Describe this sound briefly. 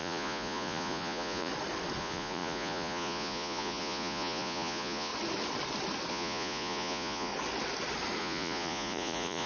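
Steady rushing of a muddy stream flowing fast over shallows.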